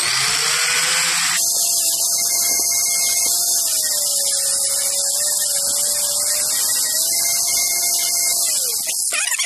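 Angle grinder running in a bench stand while a steel screwdriver shaft is held against its abrasive disc to cut it: a steady motor whine under a high grinding hiss, the whine dropping a little in pitch through the middle as the disc is loaded. The grinding stops shortly before the end.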